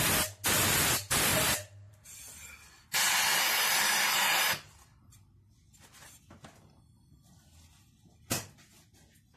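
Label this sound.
power tool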